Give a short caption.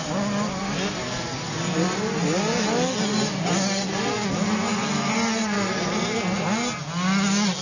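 Several motocross bikes racing, their engines revving hard and changing gear, with the pitch rising and falling throughout as the bikes overlap and pass.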